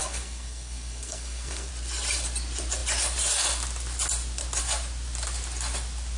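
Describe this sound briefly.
Hands handling a metal lamp shade and screwing a light bulb into its socket.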